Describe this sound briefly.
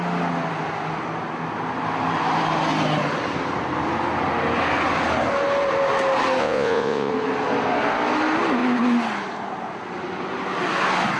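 Exotic sports car engines on a highway.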